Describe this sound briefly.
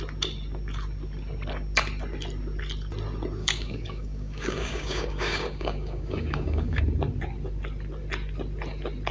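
A person chewing and biting fried chicken leg and chow mein noodles, with many short, sharp crunchy clicks over a steady low hum.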